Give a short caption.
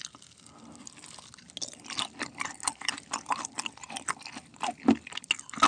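Biting, tearing and chewing of a crunchy fried chicken drumstick coated in sweet-spicy yangnyeom sauce, taken in small bites, with crackling crunches of the coating.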